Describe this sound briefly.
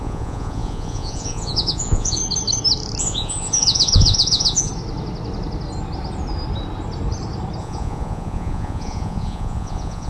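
Songbirds singing.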